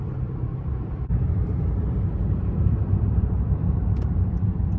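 Steady road and wind noise inside a Honda sedan's cabin at highway speed, a low drone of tyres and engine. It steps up a little louder about a second in.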